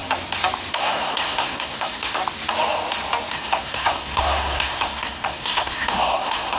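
A black plastic bin-bag skirt crinkling and crackling as the wearer shakes her hips in a dance, with a run of sharp crackles a few times a second.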